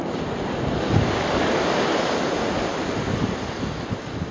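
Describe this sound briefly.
Puppies digging in loose beach sand under a steady rush of wind on the microphone.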